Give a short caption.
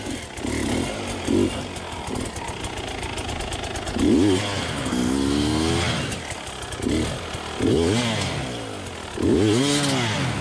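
Sherco enduro dirt bike engine revved again and again in short throttle blips, each rising and falling in pitch, with a lower running note between them.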